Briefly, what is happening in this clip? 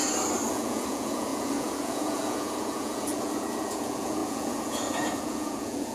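Vehicle running along a road, heard from inside the cab: steady engine and road noise carrying a loud, steady whine.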